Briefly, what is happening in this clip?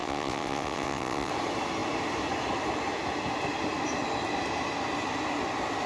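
Passenger train passing close by, hauled by an Indian Railways electric locomotive: the coaches rumble and clatter steadily over the track.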